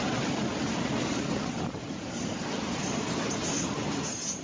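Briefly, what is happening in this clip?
Indian Railways diesel locomotive passing.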